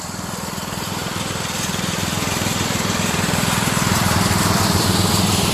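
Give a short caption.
Ride-on lawn mower engine running and getting steadily louder as the mower approaches.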